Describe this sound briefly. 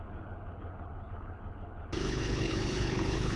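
Car engine running as it creeps over a rutted dirt road, mixed with a motorcycle engine.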